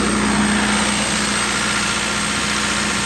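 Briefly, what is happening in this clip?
Engine of a portable industrial generator set running steadily at constant speed, a continuous even drone with a faint high whine.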